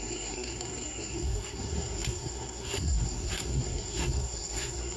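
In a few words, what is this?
insects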